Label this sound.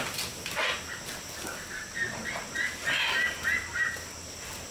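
farm animal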